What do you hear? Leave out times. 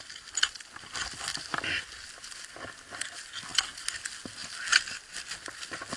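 Ice axes striking and scraping hard frozen snow and ice, with crunching steps and clothing rustle close to the microphone, in an irregular run of short clicks and scuffs and a few louder scrapes.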